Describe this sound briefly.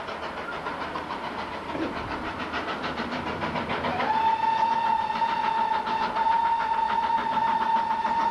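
Steam locomotive whistle giving two long blasts, the first the longer and louder, over the rapid exhaust beat of the double-headed GWR steam locomotives 6024 and 5029 working hard up a steep bank. The exhaust beat carries on steadily after the whistle stops.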